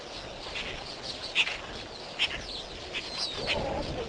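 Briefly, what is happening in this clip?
Wild birds chirping and calling, many short high notes throughout.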